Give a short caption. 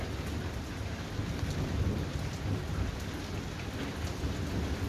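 Thunderstorm.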